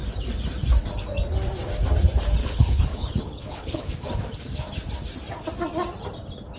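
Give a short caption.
Chickens clucking softly and intermittently as they peck at food on the ground, short scattered calls from several birds. A low rumble comes and goes underneath.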